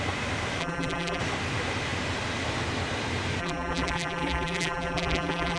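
Deutsche Bahn ICE high-speed train passing, a steady rush of wheels on the rails that grows louder near the end.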